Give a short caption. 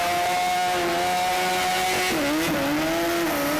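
A modified Piaggio Ape three-wheeler's small engine revving hard while drifting: its pitch climbs and dips again and again and is held high for long spells.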